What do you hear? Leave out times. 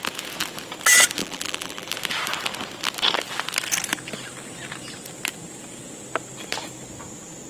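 Close-up camp-cooking handling sounds.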